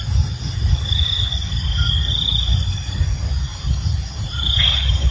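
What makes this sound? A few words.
insect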